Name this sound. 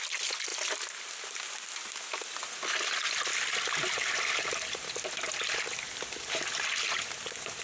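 frying oil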